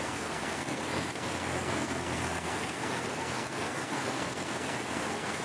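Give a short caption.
Heavy rain pouring down onto a wet road: a steady, dense hiss with no let-up.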